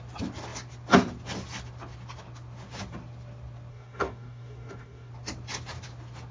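Rubber hose being pushed and worked onto the plastic outlet of a washer drain pump housing, rubbing against the plastic, with a few sharp clicks and knocks from the pliers and spring hose clamp. The loudest knocks come about a second in and again around four seconds in.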